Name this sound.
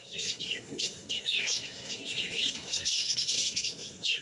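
budgerigar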